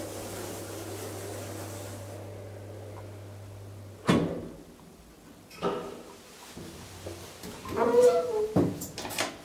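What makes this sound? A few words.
elevator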